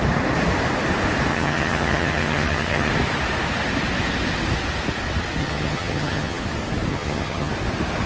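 Steady wash of small surf, 2–3 ft waves, breaking on a sandy beach, with some wind rumbling on the microphone.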